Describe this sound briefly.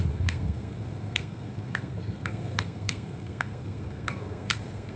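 Scattered sharp clicks and taps of small plastic parts being handled, a dozen or so spread unevenly.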